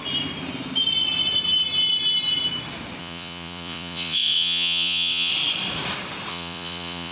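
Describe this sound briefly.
Road traffic at a busy junction: vehicles running past.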